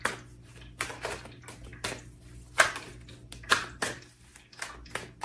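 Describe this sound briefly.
A deck of tarot cards shuffled by hand: a run of irregular short card flicks and snaps.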